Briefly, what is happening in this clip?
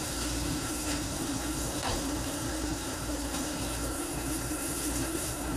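Steady electrical hum of a portable induction burner heating a grill pan.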